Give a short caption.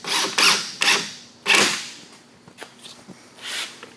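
DeWalt cordless impact driver driving screws in short bursts with a ratcheting, hammering sound.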